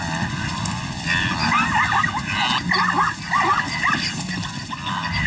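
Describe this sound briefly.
Animal calls: quick runs of short, high yipping calls in several bursts, over a steady low background.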